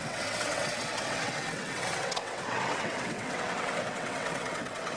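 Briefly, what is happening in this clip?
Engine of a modified UAZ off-road truck on oversized tractor-style tyres running steadily as it drives slowly across a grassy field.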